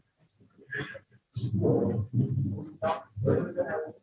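Indistinct voices talking, quieter than the speech at the microphone and broken into short phrases.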